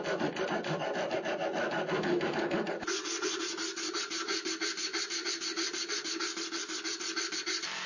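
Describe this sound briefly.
Flat hand file rasping back and forth across a wooden handle blank clamped in a vise, stroke after stroke.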